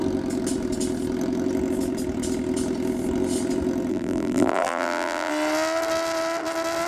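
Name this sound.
motorcycle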